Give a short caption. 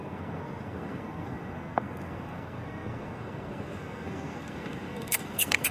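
Steady background hum of city street traffic.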